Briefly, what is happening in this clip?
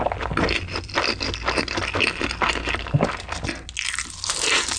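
Close-up eating sounds: crunchy, wet chewing of a seaweed-wrapped triangle kimbap.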